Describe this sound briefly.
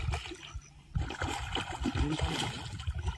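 A hooked fish splashing and thrashing at the surface close to the bank as it is played on a rod, water splashing again and again.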